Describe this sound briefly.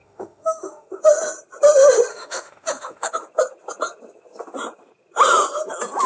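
Distressed human voices without words: gasping, sobbing breaths.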